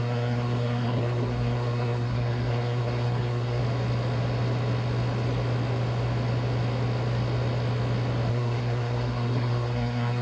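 A steady low machine hum under a constant hiss, with no change in pitch or level.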